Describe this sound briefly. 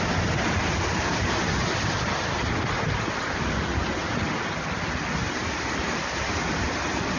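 Storm surf crashing over a sea wall in heavy rain and strong wind: a steady, loud rushing noise, with uneven low thumps of wind buffeting the microphone.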